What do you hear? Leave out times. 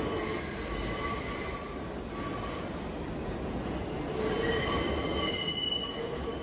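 New York City subway train running through the station, its steel wheels squealing against the rails in several shifting high tones over a steady low rumble.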